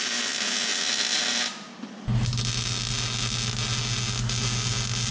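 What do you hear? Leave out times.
Electric welding arc crackling and buzzing as a steel bracket is welded to a car's frame rail. It comes in three runs with short breaks, and the last run carries a low hum.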